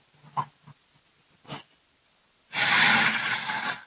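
A woman exhaling audibly, one soft sigh lasting about a second near the end, after a single short click about halfway through; the call's noise gate leaves dead silence between sounds.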